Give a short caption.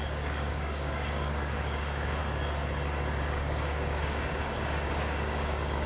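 Kubota BX25D compact tractor's three-cylinder diesel running at working speed, driving a front-mount snowblower that throws snow.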